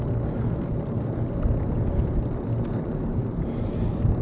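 Steady riding noise from a recumbent trike: its fat knobby tyres rumbling on asphalt, mixed with wind buffeting the microphone.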